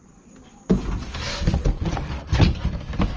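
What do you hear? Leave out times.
Cardboard box being handled with a bicycle inside.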